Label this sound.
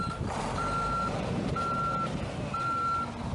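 backup alarm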